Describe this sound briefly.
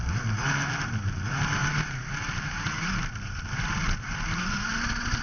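Onboard sound of a radio-controlled buggy's small engine, revving up and down again and again as the car is driven, with a steady rushing noise of grass and air over it.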